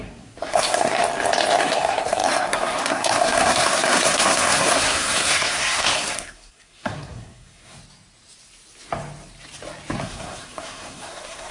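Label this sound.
pouring liquid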